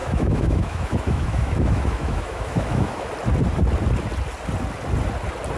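Shallow mountain stream rushing over rocks in a steady wash, with irregular gusts of wind buffeting the microphone.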